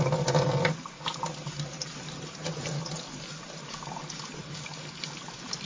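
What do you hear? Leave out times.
Kitchen tap running into a stainless steel sink while mushroom pieces are rinsed under it by hand, with small splashes and ticks.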